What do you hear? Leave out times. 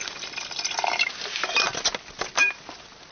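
Metal camp cookware handled on a table.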